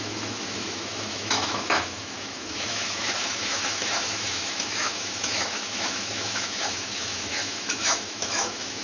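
Peas, onion and freshly added ground spices sizzling in hot oil in a metal kadhai, stirred with a metal spatula. The sizzle grows louder about two and a half seconds in as the stirring gets going, with a few sharp scrapes of the spatula on the pan around one and a half seconds in and again near the end.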